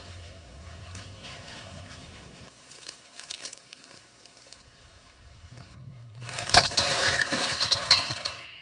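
Sauce poured from an aluminium pot onto fried chicken drumsticks in a stainless steel bowl: a loud splashing, crackling rush of about two seconds, ending with a short metallic ring.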